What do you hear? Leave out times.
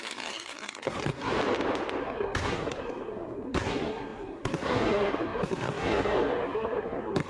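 Nova Fireworks "Big Boy" fireworks firing shot after shot.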